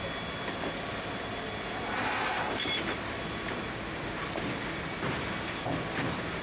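Railcars rolling slowly through a road grade crossing: a steady rumble of wheels on rail, swelling briefly about two seconds in, then three sharp clanks from the wheels near the end.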